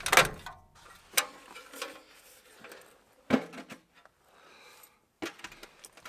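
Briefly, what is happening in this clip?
Aluminum folding step stool being unfolded and set in place.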